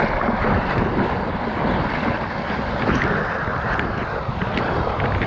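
Seawater rushing and splashing around a surfboard as it is paddled through small surf, with a few light splash ticks and wind on the microphone.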